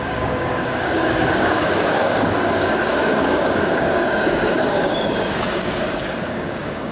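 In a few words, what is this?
streetcar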